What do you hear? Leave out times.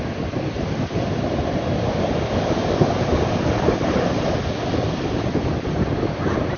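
Rough surf: white-water waves breaking and washing up a sandy beach in a steady rush that swells and eases.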